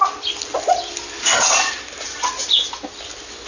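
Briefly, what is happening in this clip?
Chickens clucking: short, scattered calls.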